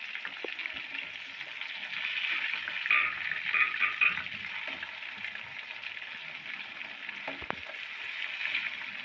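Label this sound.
deep frying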